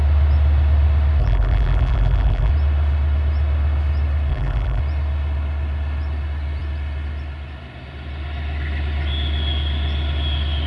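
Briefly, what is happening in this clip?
Diesel locomotive engine running with a steady low rumble.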